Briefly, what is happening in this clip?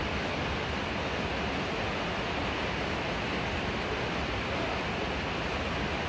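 Heavy rain pouring down steadily, a dense, even hiss.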